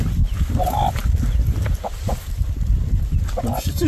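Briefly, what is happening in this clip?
Domestic chickens.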